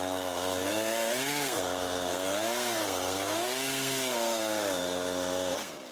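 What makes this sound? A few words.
chainsaw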